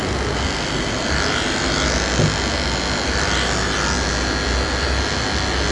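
Corded electric hair clippers buzzing steadily as they trim hair at the temple and hairline, the buzz swelling and dipping as the blade moves against the hair.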